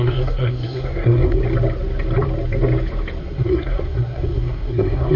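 Boat engine running at a steady pitch, with water splashing against the hull.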